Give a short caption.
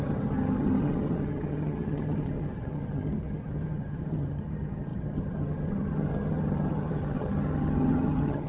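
Porsche sports car engine heard from inside the cabin, revving up through the gears and dropping back again and again as the car shifts, brakes and accelerates between corners on a race track.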